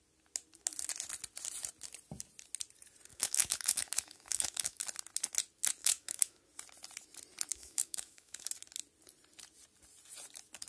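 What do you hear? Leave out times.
Wrapper of an Upper Deck MVP hockey card pack being torn open and crinkled by hand.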